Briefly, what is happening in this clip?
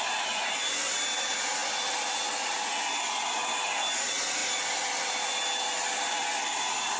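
Revlon One-Step Hair Dryer and Volumizer, a hot-air brush, running continuously: a rush of blown air with a steady motor whine.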